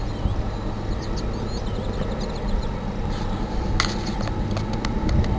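Birds chirping briefly over a steady low rumble, then a run of sharp clicks from about three and a half seconds in.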